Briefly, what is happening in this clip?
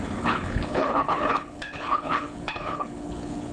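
A black plastic spoon stirring chopped turkey bacon and onion in a hot nonstick saucepan.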